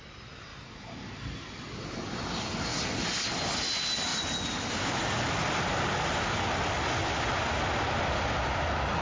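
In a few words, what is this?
jet airliner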